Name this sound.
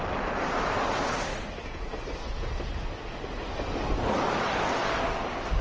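train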